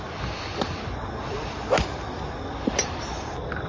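Golf clubs striking balls on a driving range: sharp cracks about a second apart, the loudest about two seconds in and two close together near the end.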